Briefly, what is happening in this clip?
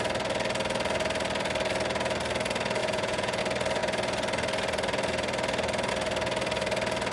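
Film projector running steadily: an unbroken mechanical whir and hum with a steady hiss.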